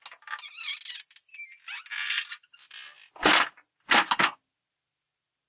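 Key box being handled open and shut: light rattling and scraping for about two seconds, then two loud clunks of its door about two-thirds of a second apart.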